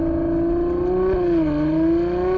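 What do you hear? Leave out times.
Ferrari 812 GTS's naturally aspirated V12 running under way, heard from the driver's seat.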